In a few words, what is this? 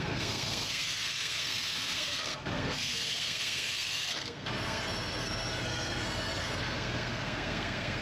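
hiss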